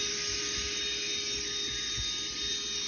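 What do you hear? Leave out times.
Vacuum cleaner running steadily, its motor giving an even, high whine over the rush of air.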